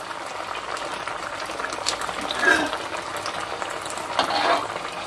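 Potato-stuffed bread roll deep-frying in hot oil in a karahi: a steady bubbling sizzle with fine crackling, and a few brief louder crackles.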